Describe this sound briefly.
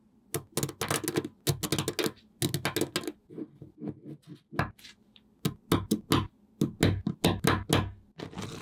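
Small magnetic balls clicking and snapping together as sheets and strands of them are handled, in quick runs of sharp clicks with some longer stretches of rattling.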